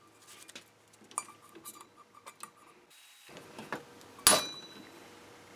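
Light metal clinks and handling of a thin stainless steel cup in a bench-mounted hand punch, then one sharp metallic snap about four and a half seconds in as the punch goes through the steel.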